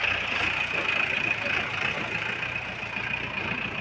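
Mahindra Bolero pickup's engine idling steadily, with a constant high-pitched whine over its low hum.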